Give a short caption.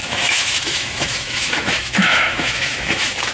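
Close-miked eating sounds: mouth clicks, lip smacks and chewing of seafood.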